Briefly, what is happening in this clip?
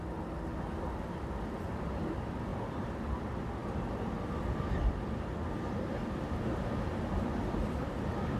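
1964 Ford Thunderbird's 390 V8 with four-barrel carburettor, heard from inside the cabin while driving: a steady engine drone under road and wind noise.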